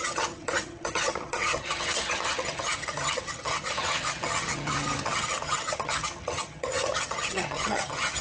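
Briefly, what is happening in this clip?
Brown sugar caramelizing in an aluminium pot.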